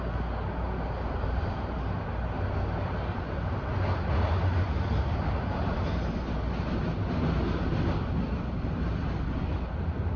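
Toronto subway train running through a tunnel, heard from inside the car: a loud, steady rumble of wheels on rails and traction motors, swelling slightly about halfway through.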